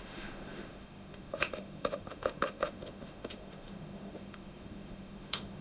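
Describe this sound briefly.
Small clicks and taps from hands handling a tube of glue and a crocheted toy.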